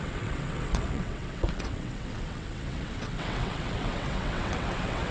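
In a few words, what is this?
flowing water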